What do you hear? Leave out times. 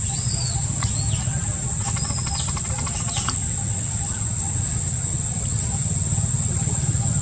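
Insects droning with a steady, thin high-pitched note over a low rumble.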